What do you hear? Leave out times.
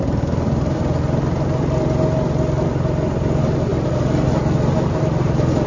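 Two-seater go-kart driving around a track: a steady engine drone runs throughout.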